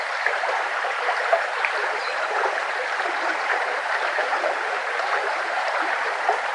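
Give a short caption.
A shallow, low-flowing brook running steadily, an even rush of moving water with no breaks.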